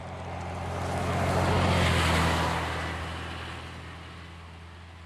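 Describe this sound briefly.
Leyland National Mk1 single-deck bus, with its Leyland 0.510 8.2-litre fixed-head turbodiesel, driving past.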